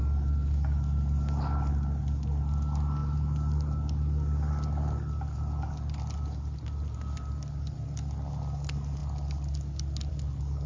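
Wood fire of burning logs and glowing embers crackling, with scattered sharp pops over a steady low rumble. A faint thin whistle runs through the first half.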